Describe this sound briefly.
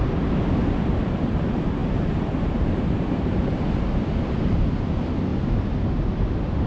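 Sea surf breaking along a pebble shore and washing against a breakwater of concrete tetrapods: a steady, unbroken rush of white water.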